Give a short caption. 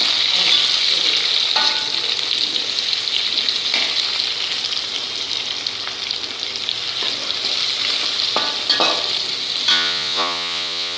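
Chillies, shallots, garlic and tomato frying in hot oil in a wok.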